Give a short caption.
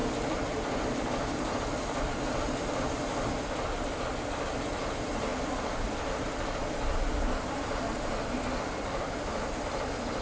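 Diesel locomotive engine running steadily.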